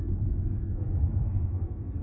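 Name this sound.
engine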